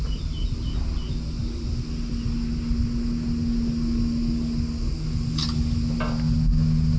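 Cable car cabin riding the ropeway: a steady low mechanical hum and rumble, with a couple of faint clicks and a dull thump near the end.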